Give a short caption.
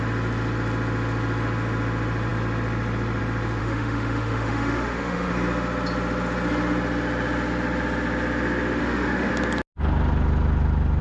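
Diesel engines of heavy earthmoving equipment running steadily while stone is spread.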